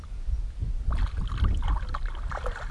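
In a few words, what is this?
water splashing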